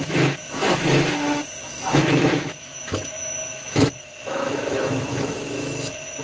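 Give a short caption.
Hand-held turning tool scraping and cutting a spinning brass bar on a lathe, in repeated short bursts over the lathe's steady motor hum.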